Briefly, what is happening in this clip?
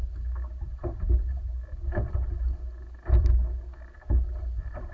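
A wooden outrigger sailing canoe moving under sail, with water rushing and splashing along its hull and float over a steady low rumble. Irregular knocks and slaps come through.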